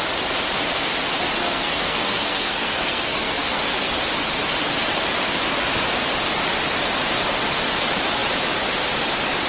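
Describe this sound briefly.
Heavy rain pouring down on a street: a steady, even hiss that does not let up.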